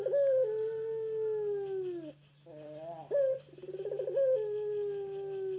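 Barbary dove (puter) cooing: two long coos, each opening with a rolling stutter and then drawing out into a long steady note that drops in pitch at its end, with a short wavering call between them. A faint steady low hum runs underneath.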